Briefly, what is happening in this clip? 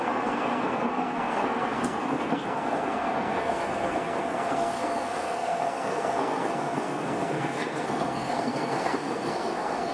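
JR East E217 series electric train with a Mitsubishi IGBT-VVVF inverter running at a steady pace: continuous rolling noise with a flat, steady whine through most of it and a few knocks from the rails.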